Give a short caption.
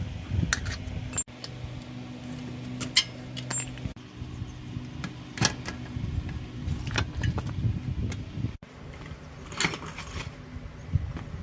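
Workshop power tool run in three or four short, loud bursts.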